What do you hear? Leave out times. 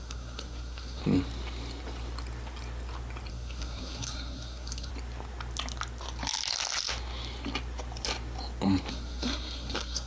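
Biting and chewing a crunchy hard-shell taco.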